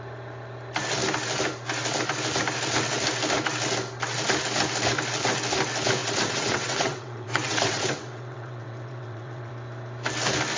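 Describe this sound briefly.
A 1950s Lorenz LO15 electromechanical teleprinter prints a line of text. Its motor keeps up a steady hum throughout, and the type mechanism clatters rapidly in five bursts.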